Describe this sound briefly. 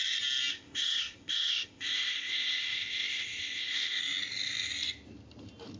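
Die-cast metal toy army jeep giving off a high, buzzing sound.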